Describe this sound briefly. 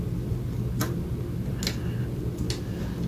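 A handful of faint, irregular small clicks as a socketed BIOS chip's pins are pressed down into its motherboard socket a little at a time, over a quiet low hum.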